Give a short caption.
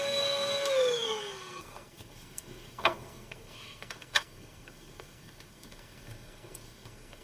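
Clicks and knocks of tools handled against plastic dash trim.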